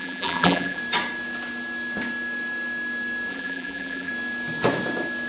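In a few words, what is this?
welder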